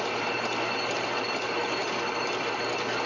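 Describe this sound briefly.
High-speed reverse-twist barbed wire machine running steadily: a dense, fast mechanical clatter from its gears and barb-wrapping mechanism, with a steady high whine over it.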